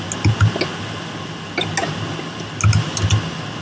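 Computer keyboard keys and mouse buttons clicking in a few small groups, some presses with a dull thud, over a faint steady hum.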